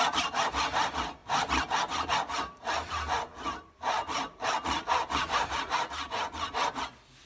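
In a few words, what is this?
hand saw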